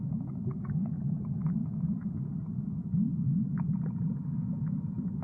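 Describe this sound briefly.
Low, steady underwater rumble of an aquarium, full of small bubbling blips and faint ticks.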